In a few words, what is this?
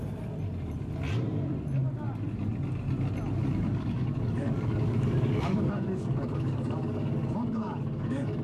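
car exhaust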